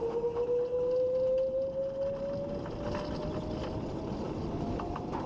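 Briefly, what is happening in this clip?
A solar race car's electric drive whines and runs over the road, heard from on board.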